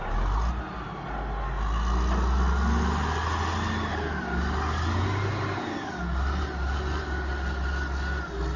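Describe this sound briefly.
Caterpillar wheel loader's diesel engine running and revving as the machine drives off, with a whine that wavers up and down in pitch.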